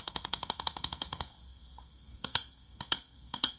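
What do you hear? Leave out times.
Gaming mouse microswitches clicking, a Kailh GM switch in the left button against an Asus ROG switch in the right.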